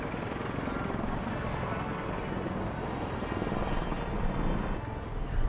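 Military helicopter's rotor and turbine noise, a steady rush with a fast flutter, growing louder in the second half.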